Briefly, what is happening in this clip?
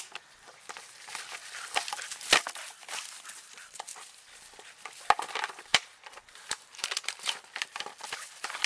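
Coca-Cola 2-liter plastic bottle crinkling and crackling as a Boston terrier grips and chews it, with irregular sharp cracks throughout.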